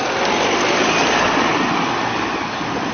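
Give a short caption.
Road traffic on a town street.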